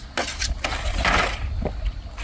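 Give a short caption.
Irregular small clicks, taps and rustling of something being handled.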